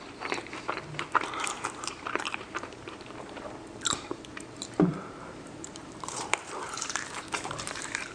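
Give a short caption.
Close-miked eating of fried chicken wings: crunchy bites and chewing with wet mouth sounds, irregular crackles all through.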